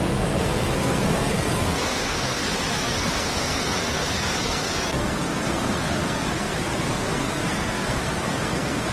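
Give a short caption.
Rushing water of a river cascade pouring over stepped rock ledges, a steady hiss of falling water.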